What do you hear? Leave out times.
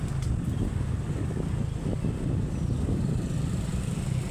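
Motorcycle engine running while riding, with wind and road noise.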